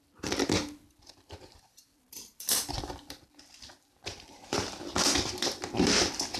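Hands working open a taped cardboard shipping box: irregular bursts of cardboard rustling and scraping with packing tape tearing, denser and louder in the second half.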